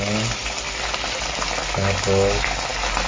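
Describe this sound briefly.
Battered shrimp deep-frying in hot oil in a wok: a steady sizzle dense with small crackles and pops.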